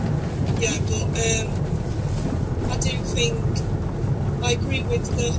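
Steady car cabin noise while driving, a low rumble of engine and tyres, with faint speech coming and going over it.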